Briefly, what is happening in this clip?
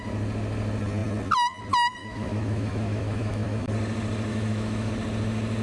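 Handheld canned air horn sounded in four bursts of two to four quick blasts. Underneath, a 2003 Kawasaki ZX-6R's inline-four engine runs at low speed, its pitch stepping up and down.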